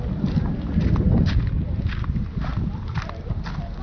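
Footsteps crunching on loose gravel and stony ground at a walking pace, about two to three steps a second, over a steady low rumble of wind on the microphone.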